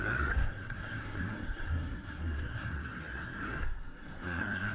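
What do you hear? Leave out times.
Motocross bike engine revving up and dropping off again and again as the throttle is opened and closed. It is heard from a helmet-mounted camera, with a steady rushing noise over it and occasional sharp thumps.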